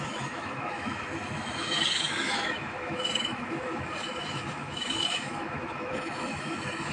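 Wood lathe running while a hand-held turning tool scrapes against the spinning wooden spindle. There is a steady rasp, with three louder scraping surges at about one and a half, three, and four and a half seconds in, each carrying a thin squeal.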